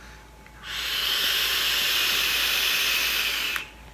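Long draw on a Reload RDA clone (rebuildable dripping atomizer) with the coil firing: a steady hiss of air rushing through the atomizer, starting about a second in and lasting about three seconds before it stops suddenly.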